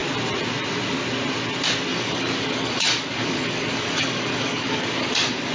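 A steady fan-like hum, broken by four sharp clicking taps at irregular intervals, the third one faint.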